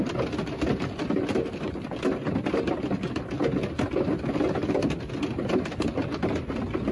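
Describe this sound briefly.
Rain pattering on the roof and glass of a parked Mercedes car, heard from inside the cabin as a dense, irregular stream of muffled drops.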